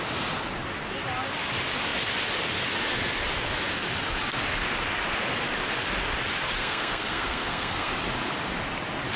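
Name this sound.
ocean waves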